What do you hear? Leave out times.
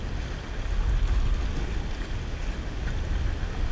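Wind buffeting the microphone on an open boat at sea, with choppy water slapping against the hull.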